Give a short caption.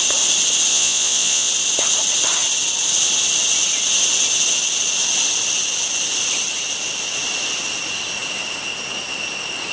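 Jungle insect chorus, a loud steady high-pitched drone in several pitches held without a break.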